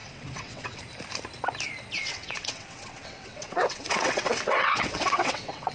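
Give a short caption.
Backyard chickens clucking in repeated bouts of calls, with short clicks scattered in between.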